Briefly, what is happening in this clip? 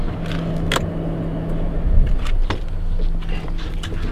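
Footsteps on a concrete driveway, scattered irregular steps and scuffs, over a steady low hum.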